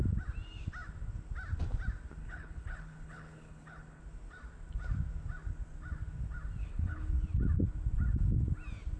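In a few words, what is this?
bird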